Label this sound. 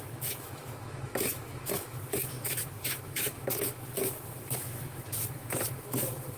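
frost scraping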